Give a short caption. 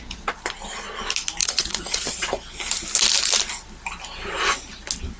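Close-up chewing of a chewy peanut butter crunch protein bar: small wet mouth clicks and crunches.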